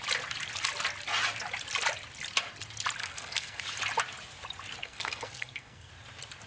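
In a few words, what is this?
water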